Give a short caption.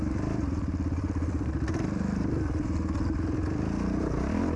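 Yamaha Raptor 700 quad's single-cylinder four-stroke engine running hard under race riding.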